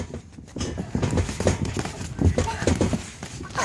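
Irregular thuds and scuffs of two children sparring in boxing gloves: punches landing and sneakers shuffling on the ring canvas.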